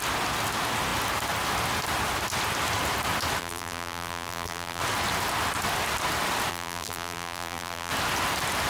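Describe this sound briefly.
Steady rain falling, a constant hiss with sharp ticks of single drops now and then.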